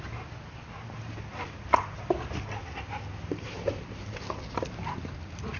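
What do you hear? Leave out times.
Dogs giving scattered short whimpers and yips during excited play.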